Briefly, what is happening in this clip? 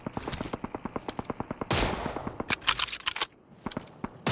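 Automatic gunfire in a mobile shooter game.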